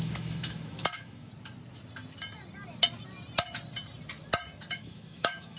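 Hammer striking a steel tool against a truck clutch flywheel: sharp, ringing metal-on-metal strikes, about five of them roughly a second apart starting about a second in, with lighter taps between.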